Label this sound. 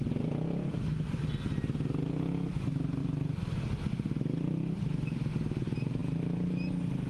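crossing bell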